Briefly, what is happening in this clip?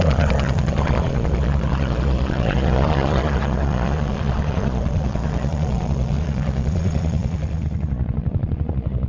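Bell UH-1 Huey and AH-1 Cobra helicopters in flight, their two-bladed main rotors beating in a steady, rapid chop under the engine noise.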